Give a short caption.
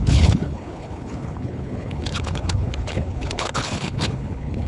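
Chevy Silverado pickup idling as its front wheels are turned to full lock.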